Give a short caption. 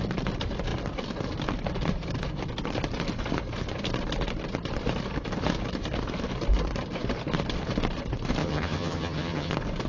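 Rain pattering steadily on a window pane, heard from behind the glass, with a low rumble underneath.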